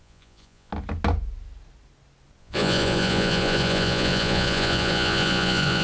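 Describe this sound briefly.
Cheap cordless electric screwdriver (the Alibaba model) driving a 1¼-inch screw into drywall: a few knocks and clicks.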